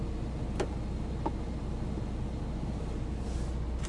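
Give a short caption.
Semi truck's diesel engine idling, a steady low hum heard inside the cab. A few sharp clicks and knocks of cups and a lid being handled sound over it.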